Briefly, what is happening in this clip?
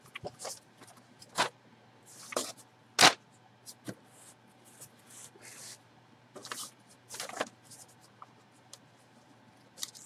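Paper envelope handled and opened by gloved hands: intermittent rustling and crinkling of paper with scattered sharp clicks and scrapes, over a faint steady low hum.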